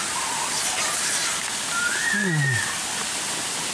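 Steady background hiss of the forest with a few short bird chirps; about halfway through comes a brief low vocal sound that slides down in pitch.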